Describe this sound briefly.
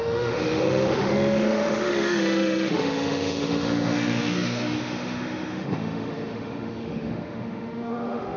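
GT3 race cars accelerating hard past one after another, each engine climbing in pitch through the gears with a sharp drop at every upshift, swelling and fading as it goes by.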